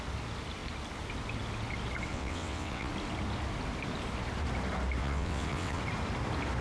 Walking Festival of Sound
13 October 2019
Under the bridge
Stereo recording (L track DPA4060 omni microphone; R track Aquarian 2 hydrophone), Sound Devices MixPre6
Location
Riverside footpath by the Ouseburn as it passes below the road at Byker Bank
Byker Bank
Newcastle upon Tyne NE6 1LN
54.973393, -1.590369